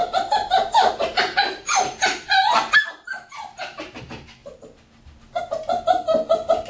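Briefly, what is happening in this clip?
A Parson Russell terrier puppy giving a long run of rapid, high-pitched yips and whines, the calls sliding up and down in pitch.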